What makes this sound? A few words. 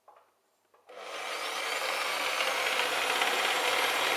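jigsaw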